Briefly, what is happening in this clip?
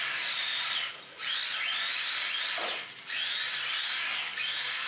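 Tamiya TT-01E RC touring cars' 20-turn brushed electric motors whining, the pitch rising and falling again and again as the throttle is worked during drifting, over a steady hiss of tyres sliding on a concrete floor.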